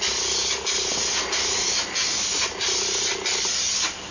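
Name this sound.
spray can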